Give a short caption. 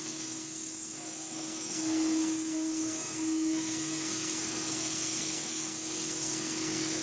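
Blue Elephant ELE1325 CNC router spindle running with a steady whine while its bit cuts a clear plastic sheet.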